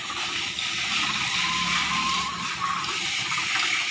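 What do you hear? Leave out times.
Sugarcane juice pouring in a steady stream from a metal channel and splashing into a collecting tank.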